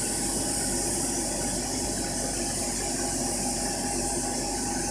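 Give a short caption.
Fiber laser marking machine running with a steady mechanical hum and hiss, which is most likely its cooling fan.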